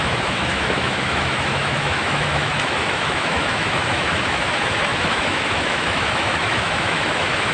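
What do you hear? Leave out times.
Steady heavy rain falling.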